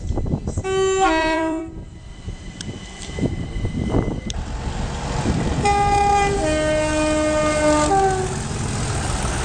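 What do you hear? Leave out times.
Trains passing at speed with their running rumble and rush, each sounding a two-tone horn several times.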